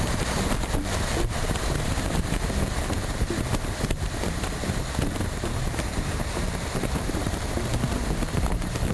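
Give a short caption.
Wind rushing over the microphone of a camera on a touring motorcycle at road speed, with steady engine and road noise underneath.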